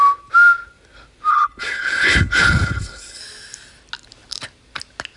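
A person whistling a few short notes, the second one rising, followed about one and a half seconds in by a louder breathy burst lasting about a second, then only faint clicks and rustles.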